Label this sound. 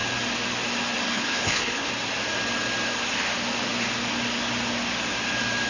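machinery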